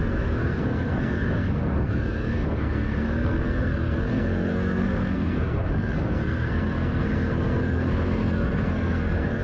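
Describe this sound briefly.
Can-Am Renegade ATV's Rotax V-twin engine running under way along a trail, its pitch rising and falling a little as the throttle changes, with a few brief knocks later on.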